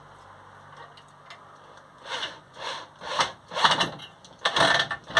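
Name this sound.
screwdriving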